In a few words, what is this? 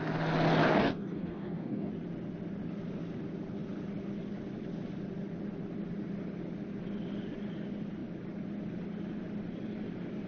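car engine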